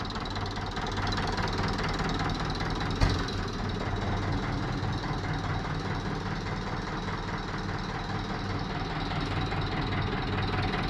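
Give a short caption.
1963 McCormick International Farmall B-450 tractor's four-cylinder diesel engine idling steadily.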